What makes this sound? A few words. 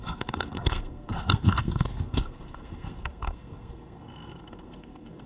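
scraping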